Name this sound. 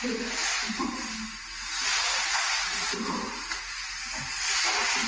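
plastic sheeting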